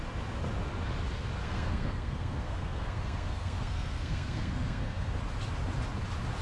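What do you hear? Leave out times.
A car driving along a road: a steady low rumble of engine and road noise with a wash of wind on the microphone.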